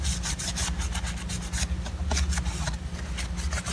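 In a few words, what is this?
wiping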